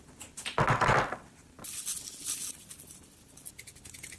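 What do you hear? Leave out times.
Kitchen knife chopping on a wooden cutting board: irregular runs of sharp knocks with pauses between.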